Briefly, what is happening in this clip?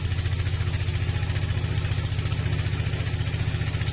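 Engine of a log sawmill running steadily under load while the saw cuts through a large hardwood log.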